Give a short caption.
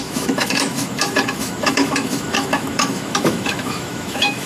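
Hand socket ratchet clicking in quick runs of ticks as the lawn mower blade's mounting bolt is run down into the blade adapter, with small metal clinks from the blade being handled.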